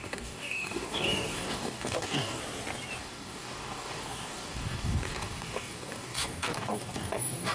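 Irregular clicks, knocks and footsteps of someone handling a scan tool and moving to a truck's open engine bay, with a cluster of sharp clicks about six and a half seconds in.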